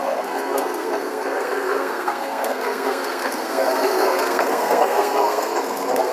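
Toy Christmas train running around its track: a steady small-motor and gear whir with scattered light clicks from the wheels on the rails.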